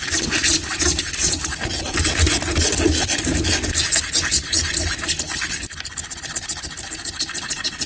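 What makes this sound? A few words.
file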